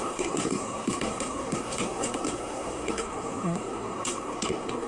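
Popcorn kernels popping in butter in a pan covered with a glass lid: sharp, irregular pops, frequent at first and thinning to a few scattered ones in the second half as the popping nears its end.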